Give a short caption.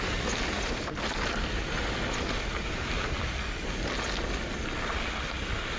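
Wind buffeting the camera microphone over the crunch and rattle of a mountain bike rolling on a rocky dirt trail, with a steady low rumble and scattered sharp knocks.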